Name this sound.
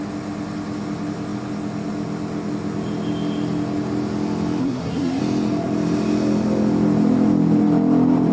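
vehicle engine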